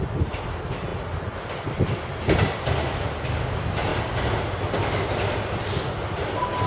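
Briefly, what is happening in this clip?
A High Speed Train (HST) diesel power car approaching, with a steady low engine drone and rail noise that grow slowly louder as it nears.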